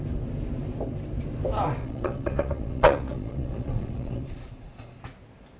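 Cleaver blade scraping scales off a large fish: a run of rasping scrapes and sharp clicks of metal on scales, the loudest a sharp knock a little past two and a half seconds in. A low steady hum underneath fades out about four seconds in.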